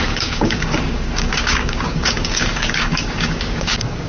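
Clear plastic piping bag crinkling and clicking in quick, irregular crackles as it is handled and filled with thick chocolate and dulce de leche cream scooped from a bowl.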